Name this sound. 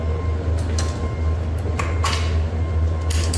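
brake caliper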